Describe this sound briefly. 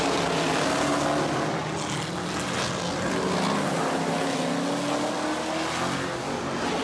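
Race cars running laps on a short oval.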